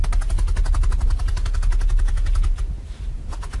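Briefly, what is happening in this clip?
Felting needle stabbing rapidly through wool into a dense foam mat, sped up into a fast, continuous stream of soft thuds and ticks.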